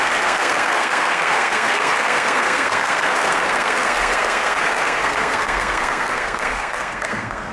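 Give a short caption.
Concert audience applauding.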